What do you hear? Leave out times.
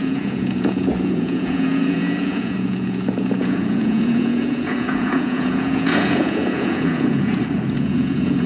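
Jeep engine running and revving, its pitch stepping and gliding up and down.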